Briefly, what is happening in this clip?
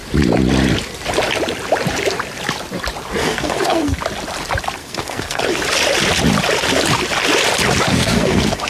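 Water sloshing and splashing as people wade in a shallow pond, with water poured from a bucket over an animal being washed.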